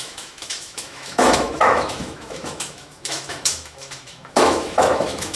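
Wing Chun wooden dummy struck by forearms and hands: a run of sharp wooden knocks, with two loud double knocks about one and a half seconds in and again near the end.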